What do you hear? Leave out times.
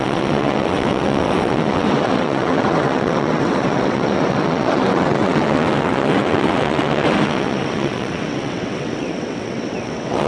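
Pacific Ocean surf breaking on a sandy beach: a steady wash of water with four waves swelling and crashing.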